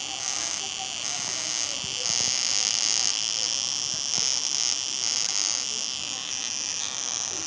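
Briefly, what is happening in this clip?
Small 3.7-volt Tesla coil driven by a single 3055 transistor, running with its sparks arcing to a scissor blade and a fingertip.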